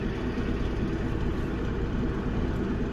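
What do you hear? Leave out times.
ER2R electric multiple unit slowing into a platform stop: a steady rumble of wheels and running gear, heard through an open window, easing off as it brakes.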